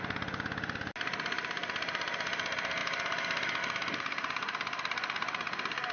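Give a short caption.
Kubota RT140 walking tractor's single-cylinder diesel engine running steadily while pulling a loaded rice trailer through deep mud.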